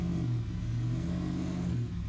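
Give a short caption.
Ford 5.4-litre three-valve Triton V8 revving in gear against the brakes in a brake-torque (stall) test, its speed rising and falling in repeated swells. The load is applied to stress the ignition and draw out a cylinder 2 misfire.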